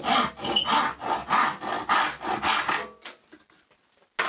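Handsaw cutting through a softwood board in quick, even push-and-pull strokes, about three to four a second, which stop about three seconds in. A short, brief noise follows near the end.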